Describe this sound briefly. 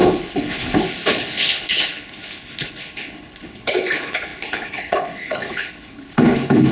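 Glass juice bottle and drinking glass handled on a wooden table: clinks and knocks of glass.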